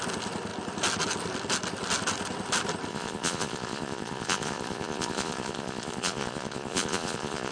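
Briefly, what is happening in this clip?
Small engine of a rail vehicle running steadily as it travels along the track, with scattered sharp knocks and clicks over it.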